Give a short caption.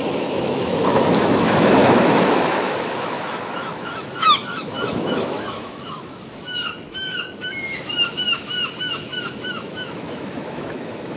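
Water noise of waves washing, rising and falling in two slow swells.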